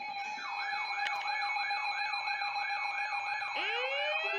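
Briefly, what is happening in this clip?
Midland weather alert radios sounding their alert alarm for a Special Marine Warning.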